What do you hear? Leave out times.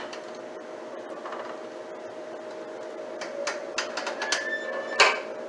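Ricon wheelchair lift unfolding its platform on its first powered run.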